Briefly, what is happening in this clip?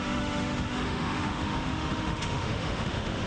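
Wissota Street Stock race car's V8 engine at racing speed, heard from inside the cockpit.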